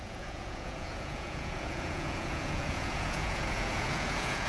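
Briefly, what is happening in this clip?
Diesel engine of a Hino tour bus running close by as it moves slowly away, a strong steady low rumble.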